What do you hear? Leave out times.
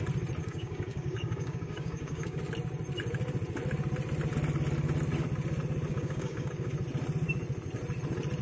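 Motorcycle engine running as it is ridden along a rough stone and dirt track, its note swelling and easing with the throttle. Scattered light clicks and rattles sound over it.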